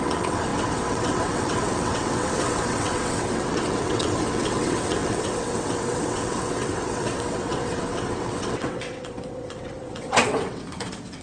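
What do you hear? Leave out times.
Gas burner of a portable butane stove hissing steadily under a pot of water.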